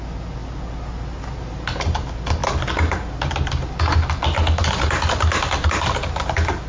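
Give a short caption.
Typing on a computer keyboard: quick runs of keystrokes, faint.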